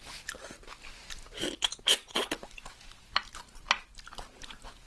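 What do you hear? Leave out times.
Close-miked eating of braised beef bone marrow: wet chewing, sucking and mouth smacks, with clicks and scrapes of a metal spoon digging marrow out of the bone rings. A dense string of short clicks and smacks.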